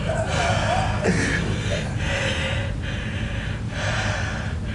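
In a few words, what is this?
breathing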